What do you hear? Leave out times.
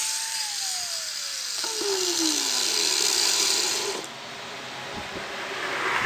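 Electric drill running with a loud hiss.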